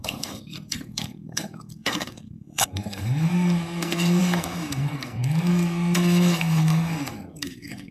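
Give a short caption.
A steel ladle clinks and scrapes against the metal of an aluminium cooking pot while curry is stirred.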